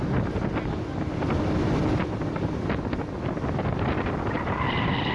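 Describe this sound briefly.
Wind buffeting the microphone on a moving tour boat, mixed with the steady rush of the boat's engine and hull over the water.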